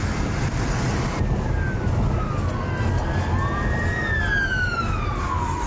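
A siren wailing in slow rising and falling sweeps, starting about a second in, over the steady rumble of road noise inside a moving car.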